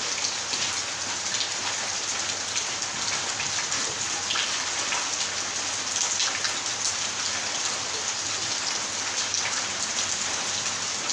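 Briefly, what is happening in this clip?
Steady rain falling, with many separate drops ticking on hard surfaces close by.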